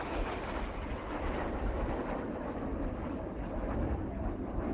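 Formation of BAE Hawk T1 jet trainers flying past: a loud, steady jet roar, with a high whine that falls in pitch and fades out in the first second.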